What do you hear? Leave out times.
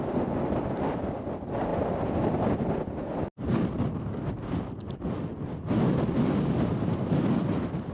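Strong gusty wind buffeting the camera microphone, a deep rumbling roar that swells and eases, broken by a couple of sudden momentary drop-outs.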